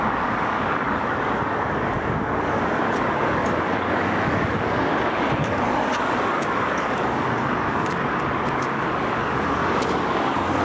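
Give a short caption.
Steady road traffic noise from cars passing on an adjacent road, a continuous even rush with no single vehicle standing out.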